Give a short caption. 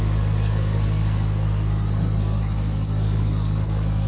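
A narrowboat's diesel engine running steadily at cruising speed, a deep even hum.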